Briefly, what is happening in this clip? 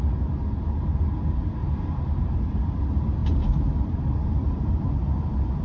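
Car driving on a multi-lane road, heard from inside the cabin: a steady low rumble of road and engine noise.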